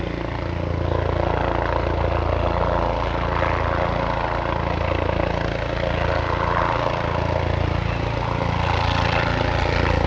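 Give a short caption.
Sheriff's helicopter in flight.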